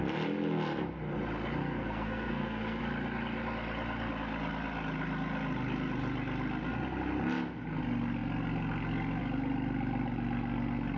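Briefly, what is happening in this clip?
BMW M4's twin-turbo inline-six with its sport exhaust idling steadily.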